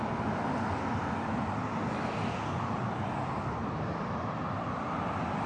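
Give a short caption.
Continuous road traffic on a busy city boulevard: cars passing steadily, swelling and easing now and then, with no single vehicle standing out.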